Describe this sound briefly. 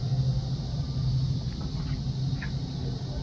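Small waves slapping and knocking against the hull of a small boat rocking in wind-driven chop, many light knocks over a steady low hum.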